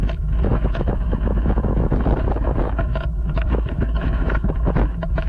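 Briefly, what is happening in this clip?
Mountain bike riding over bumpy dirt singletrack: tyres on the dirt and a rapid, irregular rattle and clatter of the bike over the bumps, over a constant low rumble.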